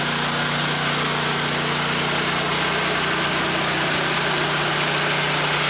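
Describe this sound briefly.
Timberking 1600 portable band sawmill running steadily, its engine under load and the band blade cutting through an oak log as the sawhead feeds along it. A loud, even drone with a low hum.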